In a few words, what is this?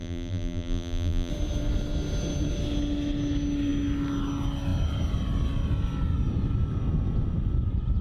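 model aircraft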